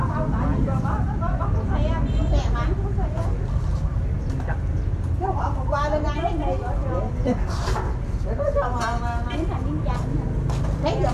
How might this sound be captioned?
Soundscapes > Urban
Chợ Mương Trâu Sáng - Market Morning
Sound in market Chợ Mương Trâu in morning. Record use iPhone 7 Plus 2024.11.27 06:24
sell, market, crowd, people